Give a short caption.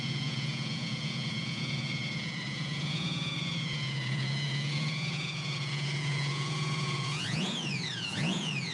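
Supercharged 502 cubic-inch big-block V8 in a 1967 Camaro idling, with a high blower whine over the idle.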